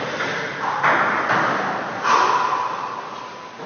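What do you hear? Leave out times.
Table tennis rally.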